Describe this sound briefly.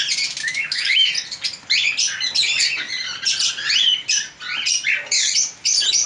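Many small caged birds chirping and calling together in an aviary, a busy, overlapping high-pitched chatter that never lets up.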